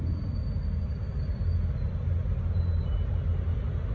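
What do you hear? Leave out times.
Road traffic heard from a vehicle moving through dense city traffic: a steady low rumble of engines and tyres, with road noise over it.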